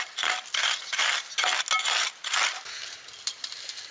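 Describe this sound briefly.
Stony, gravelly soil being scraped and dug by hand and with a wooden board, small stones clicking and clinking against each other in quick clusters, with quieter pauses between.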